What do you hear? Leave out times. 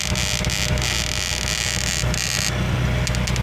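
Electric arc welding.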